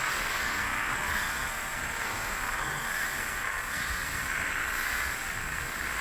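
Steady roadside hiss of distant highway traffic and air, just after a semi-truck has passed.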